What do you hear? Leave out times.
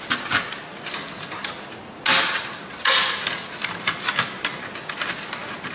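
Irregular clicks, taps and knocks of plastic and metal laptop parts being handled. A screwdriver works on screws.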